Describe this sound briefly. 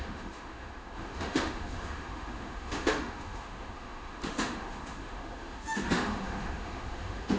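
Train running on jointed track.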